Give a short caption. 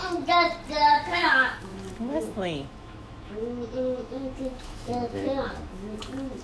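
Water pouring from a plastic watering can onto potting soil, with a child's voice over it.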